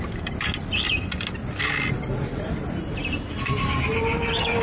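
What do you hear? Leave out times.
Light clicks and taps of a die-cast toy truck being handled and its parts moved.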